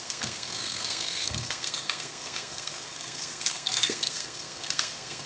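Turkey patties frying gently in oil in a pan, a steady sizzle. Over it come several light clicks and taps from a vegetable peeler and hands working a cucumber on a wooden cutting board.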